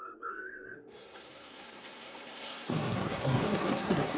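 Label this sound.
rushing noise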